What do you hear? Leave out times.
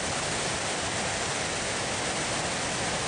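A large waterfall, white water pouring down rock cascades, heard as a steady loud rushing.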